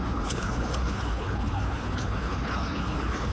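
Steady low rumble of downtown traffic and city background, with a few faint crisp clicks scattered through it.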